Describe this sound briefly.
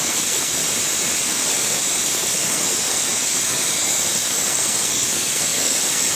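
Gas burner flame of a glass-blowing lathe running steadily on the glass turning in the chucks, a continuous rushing noise.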